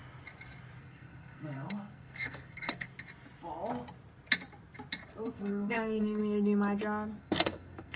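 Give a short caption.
Scattered light metallic clicks and taps of hands and tools working parts in a car's engine bay while a clutch master cylinder is being fitted, with quiet murmured voices in between.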